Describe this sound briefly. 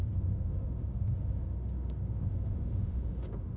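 Steady low road and wind rumble inside a moving car's cabin in a rainstorm.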